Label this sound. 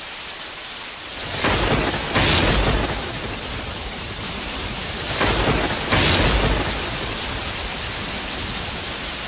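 thunderstorm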